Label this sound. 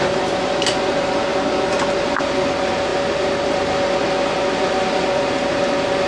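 hum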